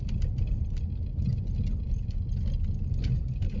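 Car cabin noise while driving on an unpaved dirt road: a steady low rumble of engine and tyres, with scattered light clicks and rattles.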